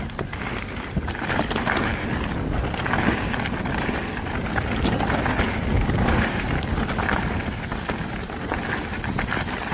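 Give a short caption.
A 2022 YT Capra mountain bike running fast down a dirt singletrack: a steady rush of tyre and trail noise with the bike rattling, swelling and easing in surges as the ride goes on.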